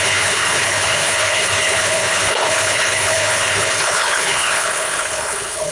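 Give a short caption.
Small metal lathe switched on, turning an aluminium casting while the tool takes a facing cut, with a steady motor hum under the hiss of chips being cut.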